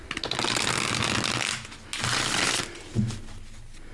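A tarot deck being shuffled by hand: a fast run of card-on-card clicking lasting about a second and a half, then a second shorter run about two seconds in, before the shuffling quietens.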